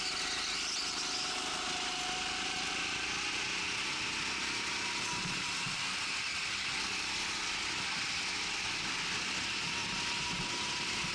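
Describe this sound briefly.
Rental go-kart engine running hard.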